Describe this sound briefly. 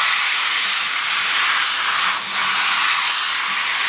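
Compressed-air blow gun hissing steadily as it blasts trapped water out from around a motorcycle's fuel-tank cap.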